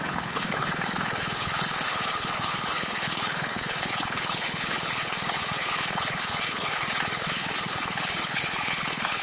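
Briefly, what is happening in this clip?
Band saw running steadily while its blade cuts through a thick block of wood.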